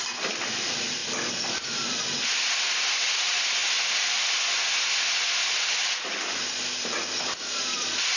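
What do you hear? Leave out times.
Automatic hinge assembly machine running through its cycle: clicking and knocking of pneumatic actuators and parts moving in the fixture.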